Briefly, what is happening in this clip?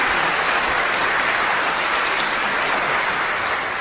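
Concert audience applauding after a live performance.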